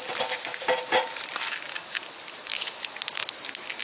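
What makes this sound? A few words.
insects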